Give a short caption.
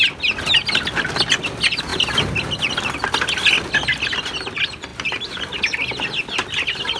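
A flock of young native chickens, about two weeks old, peeping rapidly and continuously in short falling notes.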